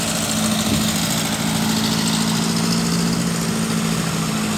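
Classic cars driving slowly past at low speed, their engines making a steady low hum.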